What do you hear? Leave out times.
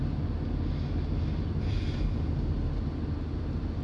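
Steady low rumble of engine and road noise heard inside a moving car's cabin.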